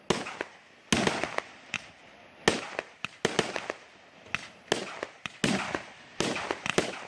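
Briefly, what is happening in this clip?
Consumer firework cakes firing shot after shot.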